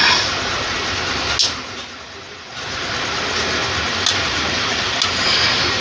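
Three sharp plastic clicks, a second or more apart, as wiring-harness plugs are pushed into a Wagon R's engine control module, over a low steady hiss.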